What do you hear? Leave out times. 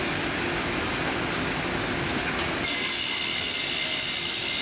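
DEALE multi-blade circular saw (board edger) running, its blades ripping boards fed through one after another.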